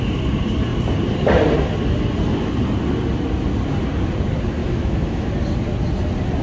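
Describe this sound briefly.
Elizabeth line Class 345 train pulling out of an underground platform, a steady low rumble with a faint high whine.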